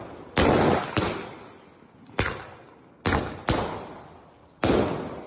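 Sky-shot firework cake (aerial repeater) firing shot after shot: seven sharp bangs, between about half a second and a second and a quarter apart, each trailing off in an echo.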